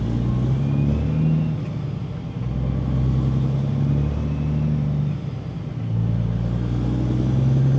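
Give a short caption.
Peterbilt 389 semi truck's diesel engine heard from inside the cab, pulling away and shifting up through the gears: about five pulls, each ending in a brief dip at a shift. The last two pulls are the loudest, with a high whistle rising and falling over them.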